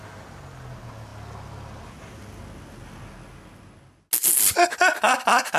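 A low, steady car engine hum for about four seconds, then a man laughing loudly in quick repeated breaths.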